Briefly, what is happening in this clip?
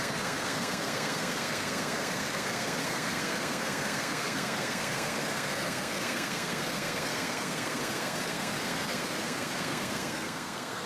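Barron Falls in full flood: a huge volume of muddy floodwater plunging over the falls, making a loud, steady rushing.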